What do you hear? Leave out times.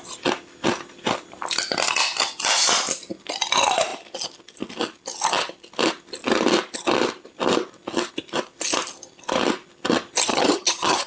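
Hard ice being bitten and crunched between the teeth: a dense run of sharp cracks and crunches one after another.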